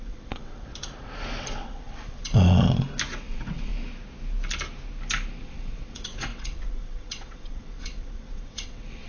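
Scattered computer keyboard keystrokes and clicks, irregular and fairly quiet, as shortcut keys are pressed. One short, louder low sound comes about two seconds in.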